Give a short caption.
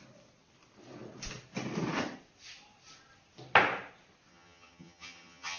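Cardboard box being cut open and handled: scraping and rustling of the cardboard and tape.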